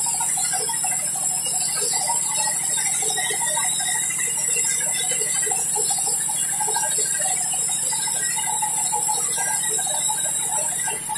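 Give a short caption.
Sawmill band saw ripping a mahogany plank lengthwise: a steady high hiss of the blade cutting through the wood, with uneven scraping underneath.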